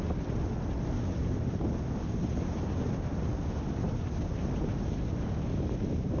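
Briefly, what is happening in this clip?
Wind rushing over the microphone of a skier gliding fast downhill on cross-country skis, with the skis hissing on the snow.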